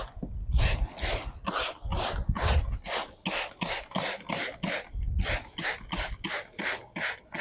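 Hand trigger spray bottle squeezed over and over, a short hiss about three times a second, spraying cleaner onto the truck's paint, with a few low bumps underneath.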